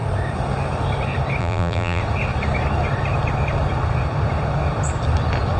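Plain chachalacas calling, a run of short chattering notes mostly in the first half, over a steady low rumble.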